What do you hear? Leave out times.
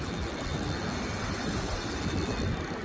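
Steady wind rumbling on the microphone, with the wash of surf behind it.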